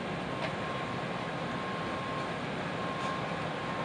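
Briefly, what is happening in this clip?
Steady hum and hiss of the air conditioning and onboard equipment in a stationary N700 series Shinkansen car, with a faint steady tone and a few light clicks.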